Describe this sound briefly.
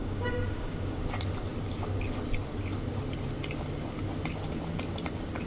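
Common brushtail possum chewing food: many small clicks and crunches from its mouth, over a steady low hum.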